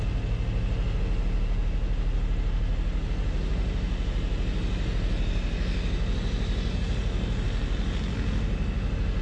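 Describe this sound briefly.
Engine of an off-road side-by-side running under steady throttle while driving through sand.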